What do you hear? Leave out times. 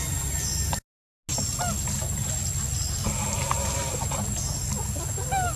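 Scattered short, clucking animal calls over a steady low hum.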